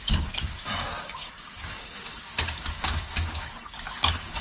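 Filleting a large raw fish with a knife on a wooden cutting board: wet cutting and handling sounds with several short, sharp knocks.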